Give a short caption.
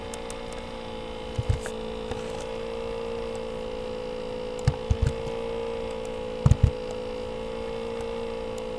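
Steady electrical hum in the recording, with a few soft clicks from working the computer.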